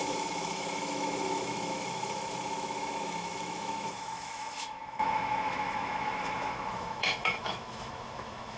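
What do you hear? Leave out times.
Gouge cutting the face of a thin alder plate spinning on a wood lathe.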